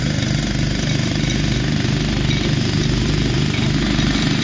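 Small gasoline engine running steadily at a constant speed, with a fast, even beat.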